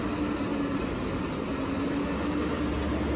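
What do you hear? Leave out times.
Heil Half/Pack Freedom front-loader garbage truck lifting a recycling container up over its cab: the engine and hydraulics running under load as a steady rumble with a held whining tone.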